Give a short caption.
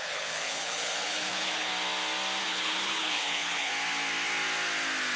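Two-wheel-drive pulling truck's engine at full throttle, dragging a weight-transfer sled.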